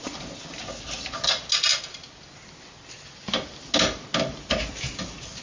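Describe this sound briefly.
Screwdriver working the rear screws out of a Dell OptiPlex 7070 small-form-factor steel case: scattered metal clicks, scrapes and small clinks with quiet gaps between.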